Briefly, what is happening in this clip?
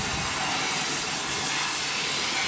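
Steady hiss of a 150 W CO2 laser cutting machine at work cutting plywood, the air assist and exhaust blowing continuously.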